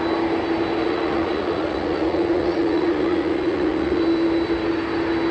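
Airbus A380-841's four Rolls-Royce Trent 970 turbofans at takeoff thrust as the airliner climbs out: a loud, steady jet roar with a steady hum running through it.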